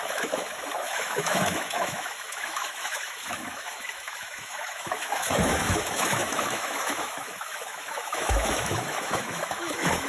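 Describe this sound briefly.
A dog wading and swimming in a shallow creek, splashing irregularly over the steady rush of flowing water.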